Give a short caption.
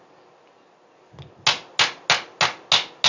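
Light hammer taps on a glued wooden toy, driving a wooden axle peg home.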